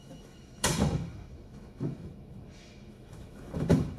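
Moulded fibreglass blackwater tank being pushed and shifted against its hull compartment during a test fit: a sharp hollow knock about a second in, a smaller one near two seconds, and the loudest knock at the end.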